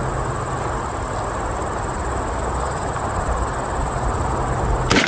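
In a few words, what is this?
rifle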